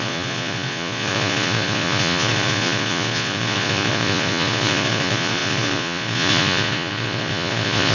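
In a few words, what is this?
hacksaw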